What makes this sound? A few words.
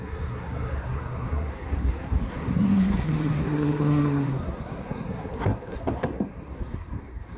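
tailgate latch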